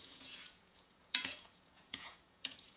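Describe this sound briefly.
Wooden chopsticks knocking and scraping against a stainless steel frying pan as spaghetti is tossed, in irregular sharp clicks.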